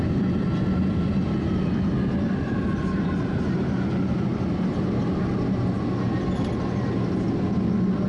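Boeing 767-300's jet engines at taxi idle, heard inside the cabin: a steady hum with faint whines that drift slowly up and down in pitch.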